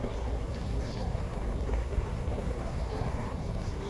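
Open-field ambience: small birds giving short, high chirps, a few early on and several in quick succession near the end, over a low steady rumble.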